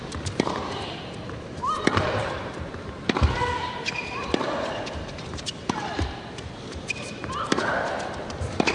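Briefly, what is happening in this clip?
Tennis rally.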